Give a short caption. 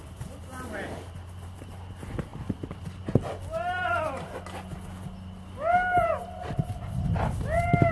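A horse galloping on grass.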